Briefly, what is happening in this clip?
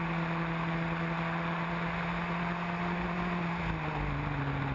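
Formula Ford's four-cylinder engine running hard, heard from on board the car.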